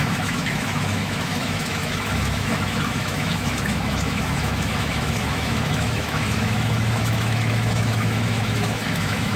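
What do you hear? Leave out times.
Steady running and trickling water in a crab fattening tank system.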